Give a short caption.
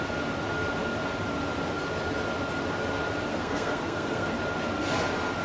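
Yamaha Tracer 900's three-cylinder engine idling steadily through a Termignoni carbon slip-on silencer.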